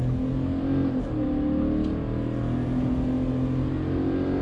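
Ford F-150's 5.0-litre V8 accelerating under throttle, heard inside the cab. The engine note climbs, drops back about a second in as the 10-speed automatic shifts up, then climbs again.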